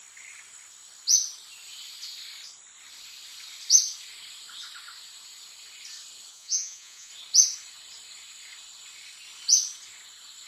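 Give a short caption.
Forest ambience.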